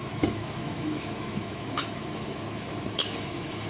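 Hand mixing ragi flour with water in a stainless steel bowl, with three sharp clicks of fingers knocking against the metal bowl, the last two the loudest.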